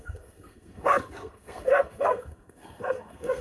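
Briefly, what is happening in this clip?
Dogs barking.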